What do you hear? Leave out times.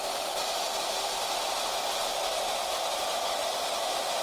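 Shaper Origin handheld CNC router running steadily, its spindle whirring as it routes an inside cut in wood.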